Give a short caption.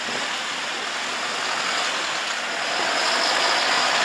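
Mercedes-Benz Unimog U 4023 off-road truck driving slowly over snow and rocks, heard as a steady rushing noise with little engine note.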